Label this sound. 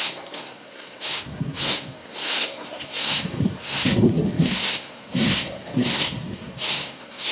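broom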